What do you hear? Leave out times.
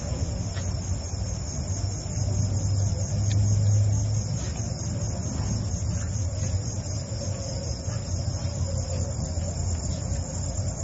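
A night chorus of crickets: a steady, rapidly pulsing high trill.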